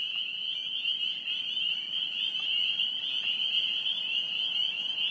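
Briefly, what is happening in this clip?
Chorus of frogs.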